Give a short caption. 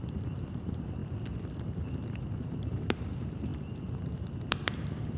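Fire crackling.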